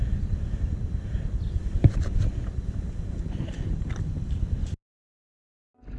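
Low wind rumble and rustling handling noise on a body-worn camera's microphone as wet clothing is gripped and worked by hand, with scattered clicks and a sharp knock about two seconds in. The sound cuts out to dead silence a little after four and a half seconds in, at an edit.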